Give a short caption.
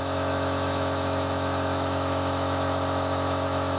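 A motor running at a steady speed.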